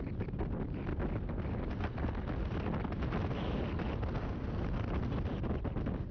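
Heavy wind buffeting the microphone of a rider on the move: a steady low rumble that runs without a break.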